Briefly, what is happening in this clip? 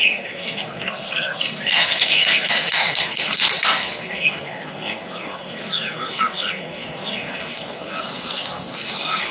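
Woodland ambience of birds chirping and calling, over a steady high-pitched drone of insects.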